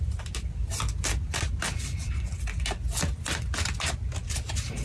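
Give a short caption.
Tarot cards being shuffled by hand: a dense, irregular run of quick card clicks and flicks, with a low steady hum underneath.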